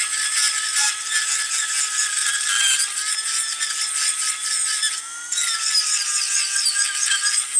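Rotary tool with a small cutter grinding old soft solder off a brass saxophone strap-ring plate, to remove every trace before silver soldering: a steady high motor whine over scratchy cutting noise. The cutting eases briefly about five seconds in, and the whine shifts slightly in pitch.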